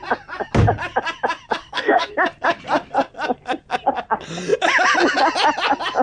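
Laughter: a long run of rapid chuckling pulses, with a loud thump about a second in.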